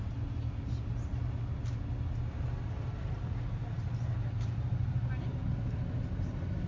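Steady low engine and road rumble heard from inside a moving coach.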